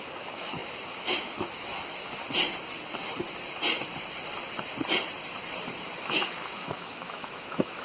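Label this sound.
footsteps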